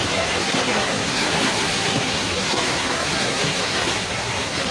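Cyclone storm-surge seawater rushing and churning through a flooded coastal village, a steady wash of water noise with a couple of brief louder surges.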